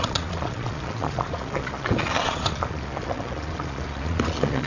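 Crab curry bubbling at a rolling boil in an aluminium pot, with many small pops, while a steel ladle stirs it and lifts and pours the thick curry, making a louder splashing stretch about two seconds in. A steady low hum runs underneath.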